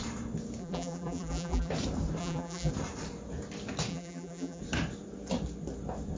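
Kitchen knife sawing into a pumpkin's tough rind around the top, giving irregular clicks and scrapes as the blade works through.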